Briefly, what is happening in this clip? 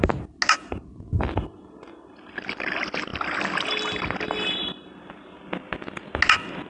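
Hand tools working wood.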